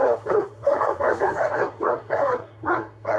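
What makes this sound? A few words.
dog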